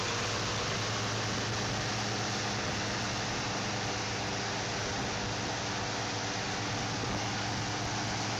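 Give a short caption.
A road vehicle's engine running steadily as it drives through floodwater, its pitch slowly rising over the whole stretch, over a continuous rush of water spray from the tyres.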